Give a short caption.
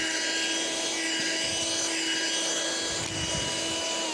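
Hoover Handy Plus 6-volt cordless handheld vacuum cleaner running steadily with a high motor whine and suction hiss as its nozzle is worked over a fabric chair seat.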